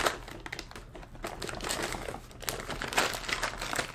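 Plastic soft-bait bag (Zoom worm packaging) crinkling in irregular crackles as it is handled.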